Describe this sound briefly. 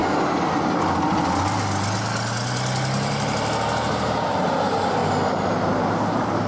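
Vintage single-deck bus's diesel engine running as the bus pulls away and drives past.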